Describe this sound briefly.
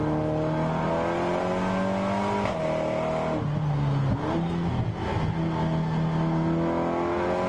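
Seat Leon Supercopa racing car's turbocharged four-cylinder engine at full race pace, heard from inside the cabin: the note climbs through each gear and drops suddenly at every upshift, several times over, with falling stretches under braking.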